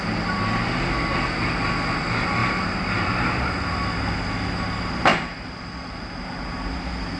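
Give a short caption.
Diesel engines of a line of Hino dump trucks and a hydraulic excavator running together in a steady low rumble.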